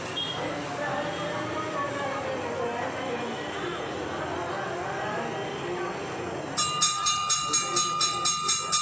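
Murmur of people's voices, then, about six and a half seconds in, a temple bell starts ringing quickly and evenly, about four strikes a second, each strike ringing on into the next.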